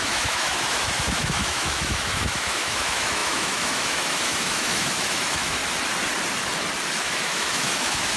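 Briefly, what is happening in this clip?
Choppy lake water washing and lapping steadily.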